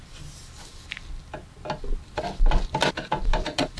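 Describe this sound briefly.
A screwdriver scraping and clicking against the screws and gears of an old rusty manual playing-card shuffler as it is taken apart, with small metal parts knocking and tapping on the metal casing and the wooden bench. Sharp clicks and knocks come on and off throughout.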